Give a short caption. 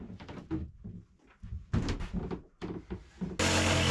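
Knocks and clatter of a wooden pew board being handled.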